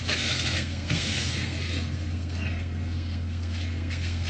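A steady low hum, with two short bursts of rustling in the first two seconds as something is handled in the caravan kitchen.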